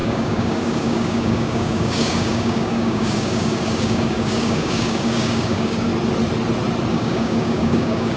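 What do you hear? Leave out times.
Steady hum of running equipment, a machine drone with a few constant tones in it. A few brief soft rustles and handling noises come and go as wires and fibres are handled.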